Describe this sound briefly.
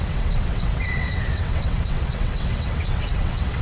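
Forest ambience: insects trilling steadily in a fast pulsing rhythm.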